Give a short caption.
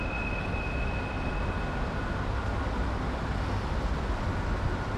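City street ambience: a steady low rumble of traffic and wind on the microphone.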